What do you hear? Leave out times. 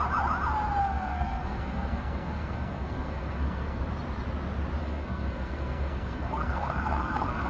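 Emergency vehicle sirens rapidly warbling, typical of vehicles responding to a building fire.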